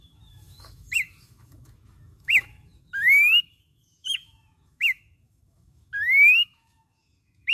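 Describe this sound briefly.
Horsfield's babbler (pelanduk semak) singing steadily.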